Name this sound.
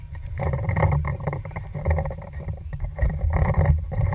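paintball marker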